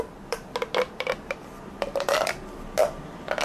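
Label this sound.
pop tube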